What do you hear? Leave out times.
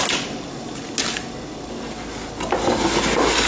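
Handling noise from a hand-stitched book with thick cardboard pages and loose papers being moved about: bursts of rustling with about five sharp knocks.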